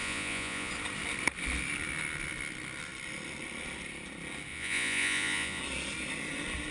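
Motocross dirt bike engine running hard under throttle, heard from the rider's helmet camera, its revs wavering and climbing again about four and a half seconds in, with wind rush over the microphone. A single sharp knock about a second in.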